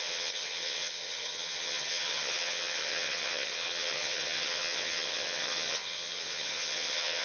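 Diced onion and garlic sizzling steadily in hot olive oil in a pot as they are stirred, with one brief click about two-thirds of the way through.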